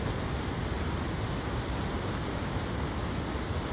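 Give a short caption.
Loud, unchanging static hiss from a recording fault, with no voice to be heard through it.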